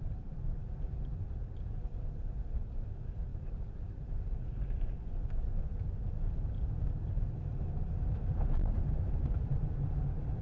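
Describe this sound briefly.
Road noise inside a moving car's cabin: a steady low rumble from the tyres on a dirt road and the engine.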